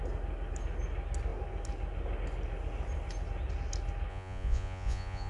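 ST44 (Soviet-built M62) diesel locomotive approaching in the distance, its two-stroke V12 diesel giving a steady low rumble with a thin, steady whine above it.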